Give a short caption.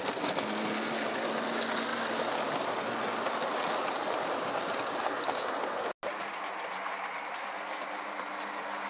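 O scale Lobaugh Union Pacific FEF model steam locomotive running under power with a short train of passenger cars: a steady electric-motor and gear whir with wheels rumbling and clicking over the rails.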